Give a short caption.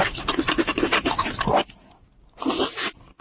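Close-miked chewing of sauce-coated fried chicken and noodles: irregular crunching and wet mouth sounds, with a few brief silent gaps.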